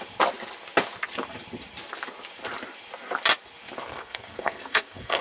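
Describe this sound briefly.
Footsteps crunching on the loose stones and gravel of a rocky mountain path.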